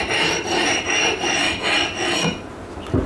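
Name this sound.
knife sharpener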